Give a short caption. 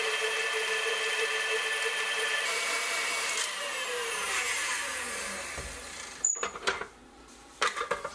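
Electric stand mixer beating cream with a wire whisk on high.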